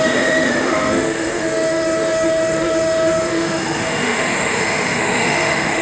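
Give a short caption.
Shark upright vacuum cleaner running while pushed back and forth over carpet.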